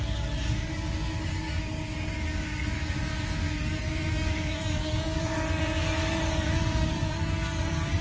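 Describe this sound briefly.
DJI Mini 2 quadcopter's propellers whirring as it hovers about a metre off the ground close by.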